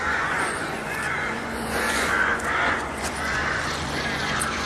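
A crow cawing in a long series of short, repeated calls, over a faint steady low hum.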